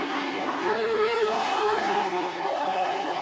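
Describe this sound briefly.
A field of lightning sprint cars racing, several engines running together with their pitch rising and falling.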